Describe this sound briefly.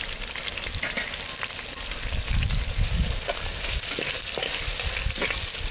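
Sliced onions and green chillies sizzling in hot oil in an earthen clay pot while a steel ladle stirs them.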